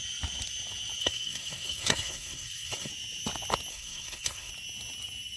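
A steady high-pitched drone of night insects, with scattered sharp clicks and rustles of a knife and fingers in dry leaf litter as a mushroom is cut free at its base.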